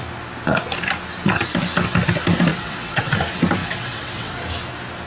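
Typing on a computer keyboard: about fifteen quick key presses at uneven spacing, stopping about three and a half seconds in.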